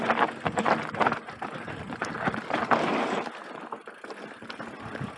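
Mountain bike ridden down a rough dirt and stone singletrack: tyres crunching over the ground and the bike rattling and clicking with every bump, busier in the first half and quieter toward the end.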